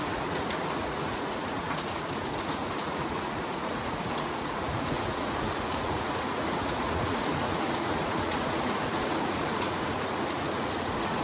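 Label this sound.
hailstorm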